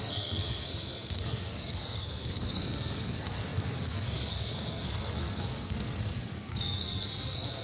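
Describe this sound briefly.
Basketballs bouncing on a hardwood gym floor, with voices in the background.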